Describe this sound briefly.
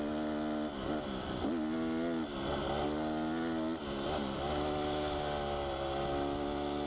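Honda CRF150R dirt bike's single-cylinder four-stroke engine running hard while riding, its revs repeatedly dropping and climbing again as the rider shifts and works the throttle.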